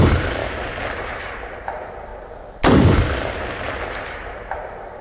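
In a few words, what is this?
rifle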